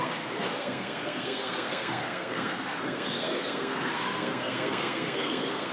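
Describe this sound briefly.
1/10-scale electric 4WD RC buggies racing on a dirt track: high-pitched electric motor whines that keep rising and falling as the buggies accelerate and slow, over a constant noisy haze.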